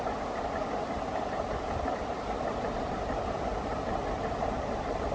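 Hector Rail timber train heard from a distance as it approaches along the line: a steady, even rumble and hum.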